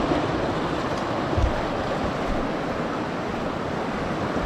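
Swollen river rushing steadily, the water running high.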